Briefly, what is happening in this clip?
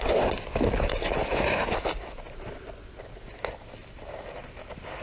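Close handling noise from a camera being moved and set down in grass.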